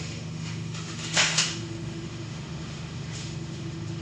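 A steady low hum of kitchen background noise, with one short, sharp double clatter about one and a half seconds in.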